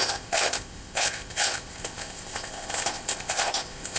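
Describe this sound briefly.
Small metal fishing-reel parts clinking and rattling as they are sorted through by hand.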